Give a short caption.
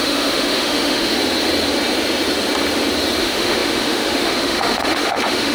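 Steady mechanical whir and hiss with a faint high whine.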